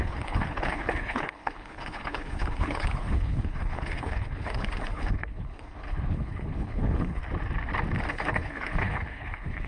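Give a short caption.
Mountain bike ridden down a loose gravel and rock trail: tyres crunching and the bike rattling over stones, with wind rumbling on the camera microphone.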